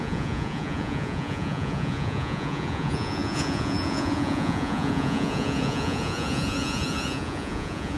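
Class 360 electric multiple unit at the platform, giving a steady low rumble and hum. A brief high tone sounds about three seconds in.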